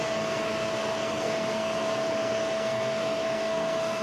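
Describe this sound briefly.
Air blower of a cupola furnace running steadily: a loud rush of air with a constant whine.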